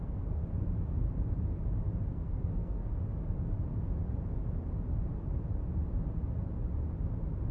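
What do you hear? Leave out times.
Steady low rumble of a car driving at road speed, road and engine noise heard from inside the car.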